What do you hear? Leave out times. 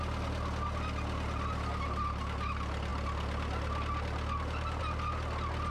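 1937 Allis-Chalmers M crawler's 4.9-litre four-cylinder petrol/TVO engine running steadily under load as the crawler tows a two-furrow trailed plough through the ground.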